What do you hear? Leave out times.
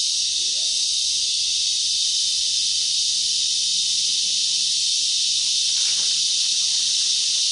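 Dense chorus of rainforest insects: a steady, high-pitched hiss that never lets up.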